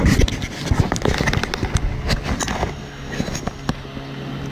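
Irregular clicks, knocks and rubbing from gear being handled against the inflatable boat's vinyl hull, with one sharper knock about two and a half seconds in. The knocks then thin out to a faint steady hum.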